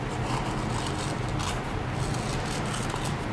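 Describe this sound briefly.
Bare Olfa 30-degree 9 mm snap-off cutter blade slicing slowly through a sheet of paper: a faint, scratchy rasp of the edge dragging through the paper.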